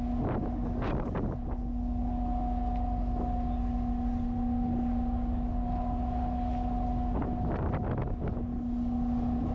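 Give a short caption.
Ship's machinery droning steadily with a constant low hum, over a low rumble of wind and sea.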